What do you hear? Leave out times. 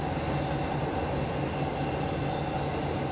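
Hamburg S-Bahn class 472 electric multiple unit heard from inside the passenger car, running with a steady rumble and the whine of its traction motors.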